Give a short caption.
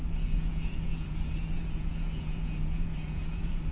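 Inside a bus driving along a highway.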